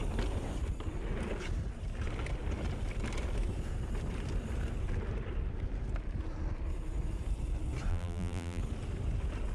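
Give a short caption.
Wind buffeting the camera microphone and mountain bike tyres rumbling over a packed-dirt trail during a descent, steady throughout.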